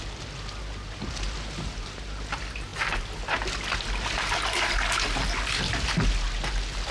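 Footsteps crunching over beach pebbles and splashing into shallow seawater, a dense run of quick strokes starting about three seconds in, over a soft wash of small waves.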